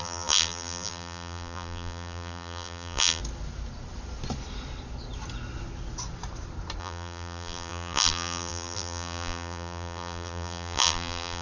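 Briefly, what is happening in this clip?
Side cutters snipping excess component leads on a circuit board.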